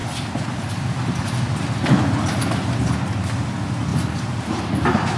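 Footsteps and small knocks of people walking across a backstage floor, over a steady background hiss of room noise.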